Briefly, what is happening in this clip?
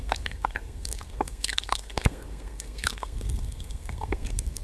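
Close-miked crunching and crackling: dense, irregular sharp clicks over a steady low hum, like chewing or crunching sounds.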